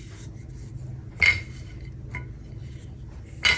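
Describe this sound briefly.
Wooden rolling pin rolling out bread dough on a stone countertop, with scattered sharp clicks and knocks as the pin and hands touch down on the counter.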